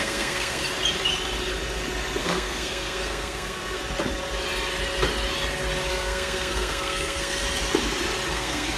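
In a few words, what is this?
robot vacuum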